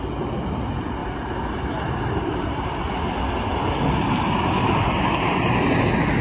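Jet airliner climbing out after takeoff: a low, steady engine rumble that grows gradually louder.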